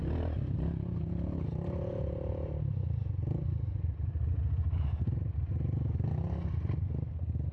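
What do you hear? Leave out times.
Honda CRF230 trail bike's single-cylinder four-stroke engine running under throttle on a rough trail, its note rising and falling, with many knocks and rattles from the bike jolting over rocks and ruts.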